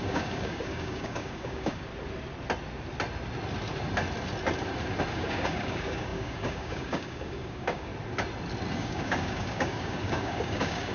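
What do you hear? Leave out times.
Passenger coaches rolling slowly past, their wheels clicking over rail joints and points.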